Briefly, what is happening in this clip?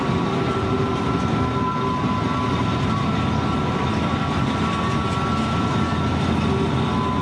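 Freight train of hopper wagons rolling slowly over street-level track, with thin high wheel squeals coming and going.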